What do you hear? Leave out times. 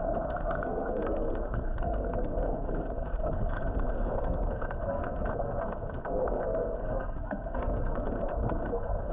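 Muffled underwater noise heard through a submerged camera: a steady drone with surging water and gurgling, cut off above the low-middle range.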